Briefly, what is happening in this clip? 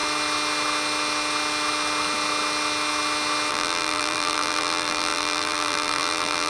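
Steady mechanical hum at a fixed pitch with many overtones, picked up underwater.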